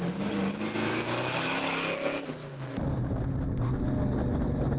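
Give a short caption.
1969 Camaro's big-block V8 with a muscle-car exhaust note. It is heard first from outside as the car pulls away and accelerates, the note rising and getting louder.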